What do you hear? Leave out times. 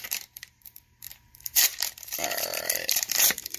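Foil trading-card pack being torn open by hand: crinkling and crackling of the foil.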